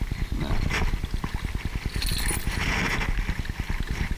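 A hooked bass splashing at the water's surface as it is reeled to the boat and lifted out: a short splash about a second in, then a longer splashing burst in the middle. Underneath runs a steady, fast, low fluttering rumble.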